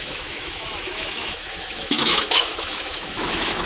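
Water trickling and splashing as bucketfuls are poured into a new tubewell's pump pipe to prime it, with a louder splash about two seconds in.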